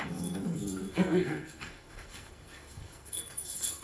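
Sharp clicks from a turntable's controls as it is started, the first at the very start and another about a second in, with a short voice-like sound wavering in pitch over the first two seconds and light clicking near the end.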